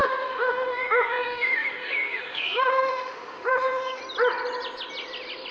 Route de la Tuilerie, Massignieu-de-Rives, France - chien en laisse au loin et oiseaux de printemps.
chien en laisse au loin et oiseaux de printemps.
Tascam DAP-1 Micro Télingua, Samplitude 5.1
21 April 1998